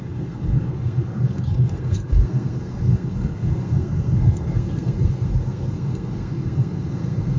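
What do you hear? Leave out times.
Road noise inside a moving car's cabin: a steady low rumble from the engine and tyres while the car drives along.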